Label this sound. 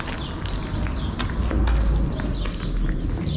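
footsteps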